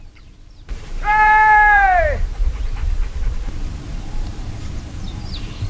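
A hunting dog gives one long baying howl, held level and then dropping in pitch at the end. A low rumble runs under it.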